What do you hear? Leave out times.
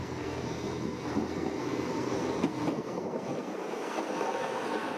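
Kanto Railway Joso Line diesel railcar pulling out of the station, its engine running under power and its wheels clicking over rail joints.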